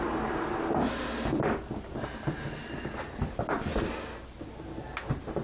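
Sharp knocks and clacks of a small hand tool and hard objects being handled and set down. The two loudest come close together about a second in, with another pair about two seconds later and lighter taps after. A steady hum cuts off just at the start.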